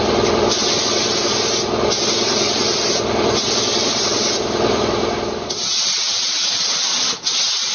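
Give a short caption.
Air spray gun with a 1.4 mm tip spraying base coat paint: a steady air hiss that cuts off and comes back many times as the trigger is let go and pulled again between passes, over a steady lower hum.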